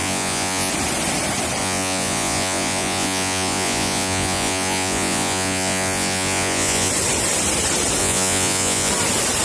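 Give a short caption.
Flood-swollen river water rushing and churning over a dam overflow.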